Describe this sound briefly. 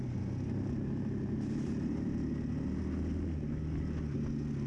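Single-cylinder trail bike engine running under way, heard from the bike itself. The engine note rises and falls with the throttle.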